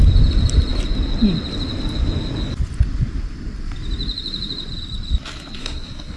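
Insects trilling in a steady, high-pitched pulsing buzz that breaks off about two and a half seconds in and comes back a second and a half later, over low wind rumble on the microphone.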